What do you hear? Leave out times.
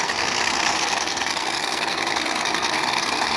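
Two nitromethane Funny Cars' supercharged engines run loudly at the starting line.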